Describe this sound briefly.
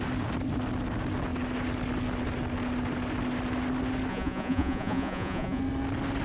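Motorcycle engine running at a steady cruise, its pitch rising and falling gently, under heavy wind rush on the microphone and tyre noise.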